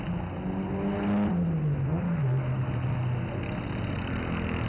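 Racing karts' small engines running hard on the track: the loudest engine drops in pitch about two seconds in as the kart slows for a corner, then runs on lower, with other karts' engines underneath.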